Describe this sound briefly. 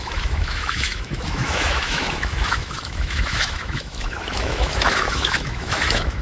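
Sea waves washing ashore, with wind buffeting the microphone in a steady low rumble.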